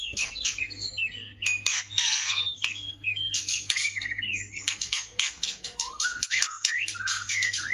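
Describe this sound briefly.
White-rumped shamas, female and male, singing together: a fast, nearly unbroken stream of harsh chattering notes mixed with gliding whistles.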